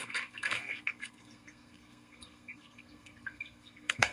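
A cat's turbo ball toy, a plastic ball in a circular plastic track, rattling and clicking as the cat bats at it, with a cluster of knocks in the first second and one sharp click a little after four seconds. A faint steady low hum lies underneath.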